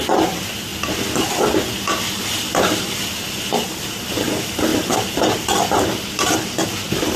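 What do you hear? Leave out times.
Metal spoon stirring and scraping through onions, green chillies and ginger-garlic paste frying in ghee in a metal pan: a steady sizzle under irregular scraping strokes against the pan. This is the paste being sautéed until its raw smell goes.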